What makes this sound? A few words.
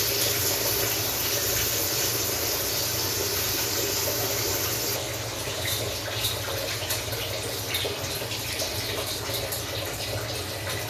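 pouring water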